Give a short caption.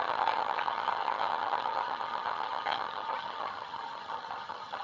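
Model Class 47 diesel's DCC sound decoder playing its Sulzer engine sound through a small double iPhone speaker, the stationary loco's engine sound dying away steadily with a few light ticks.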